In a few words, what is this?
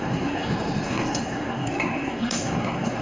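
utensils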